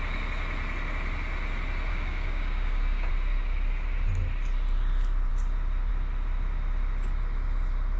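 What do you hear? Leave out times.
DAF CF75.310's 310 hp turbocharged six-cylinder diesel idling steadily, heard from inside the cab.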